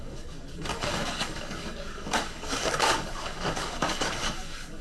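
Styrofoam takeout clamshell containers being handled and shut: foam rubbing and creaking, with sharp snaps as the lids latch, the two loudest a little past the middle.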